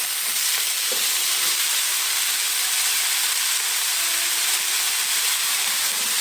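Blanched broccoli, cauliflower and carrot stir-frying in a wok, a steady sizzling hiss as a wooden spatula turns them.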